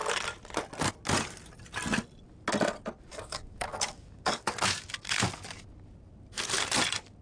Sound effects > Natural elements and explosions
Recorded that sound by myself with Recorder - H1 Essential